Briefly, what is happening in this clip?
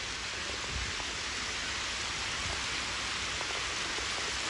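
Rushing, splashing water with a low rumble underneath.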